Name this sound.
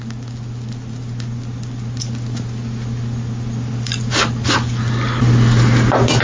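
hand tools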